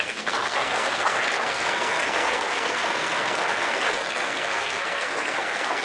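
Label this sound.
applause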